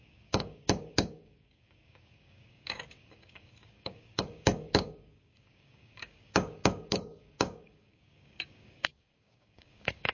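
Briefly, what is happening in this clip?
Claw hammer tapping a steel punch to drive an anchor bolt's sleeve back into a drilled hole in brick: sharp metallic clinks in short groups of two to four with pauses.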